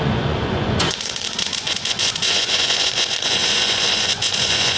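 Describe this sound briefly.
MIG welder tack-welding a steel engine-mount bracket to the car's rear cross member.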